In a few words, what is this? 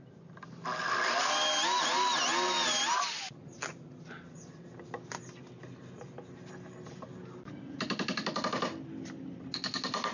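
electric drill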